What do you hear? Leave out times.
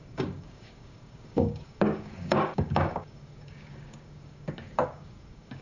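Small hammer tapping wooden dowels into holes in a plywood drawer bottom: a quick run of sharp strikes.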